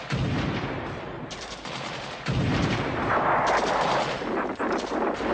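Gunfire: repeated shots and bursts of automatic fire, with two heavier, deeper blasts about half a second and about two and a half seconds in.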